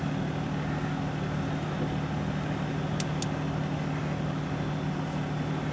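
Steady hum of an idling vehicle engine heard from inside a stopped car. Two short, high ticks come about a quarter second apart near the middle.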